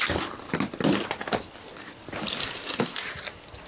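Sharp clicks and knocks of a Beyblade spinning top and its metal disc being knocked about and handled. The first knock, near the start, has a brief high metallic ring.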